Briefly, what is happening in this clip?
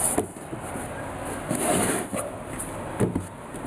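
Handling noise as sneakers are turned over and moved by hand.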